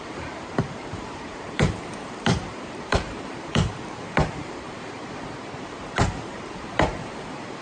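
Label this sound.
chopping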